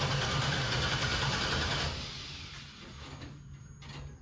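Starter cranking the swapped-in 5.3-litre LS V8 of a 1957 Chevy Bel Air without it catching, then cutting off about two seconds in. The engine has sat for a long while and is slow to fire.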